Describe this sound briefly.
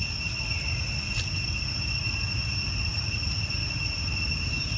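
Steady, unbroken high-pitched insect drone, one whine with overtones, over a constant low rumble, with a few faint chirps and light clicks.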